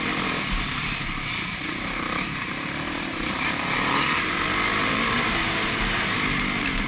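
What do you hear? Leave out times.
Kawasaki KX450F's four-stroke single-cylinder engine revving up and down continuously as the motocross bike is ridden around a dirt track.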